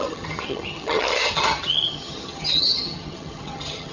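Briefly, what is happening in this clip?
Clicks, knocks and a clatter of plastic and metal as a Philips air fryer's basket is unlatched and pulled from its drawer and handled.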